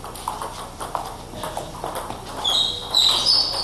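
Table tennis balls clicking in a rally, a quick run of light taps off the tables and bats. A few short high squeaks near the end.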